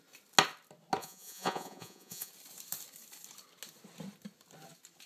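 Clear plastic shrink-wrap on a tablet box being slit with a knife and pulled away, crinkling and crackling in short irregular bursts, with a sharp crack about half a second in.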